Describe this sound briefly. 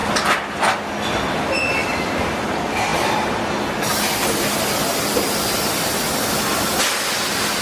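Assembly-line factory noise.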